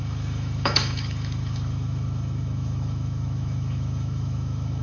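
A single sharp metallic clink about a second in, as the metal pastry cutter wheel is picked up from the wooden table, over a steady low hum.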